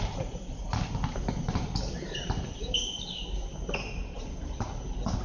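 Basketball bouncing on an outdoor hard court during play, making irregular thuds.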